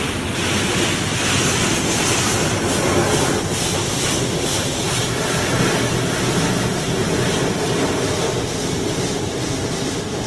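Spray from a D&S 5000 in-bay automatic car wash drumming on the car's roof and windows, heard from inside the cabin. It comes on suddenly at the start and then runs on steadily.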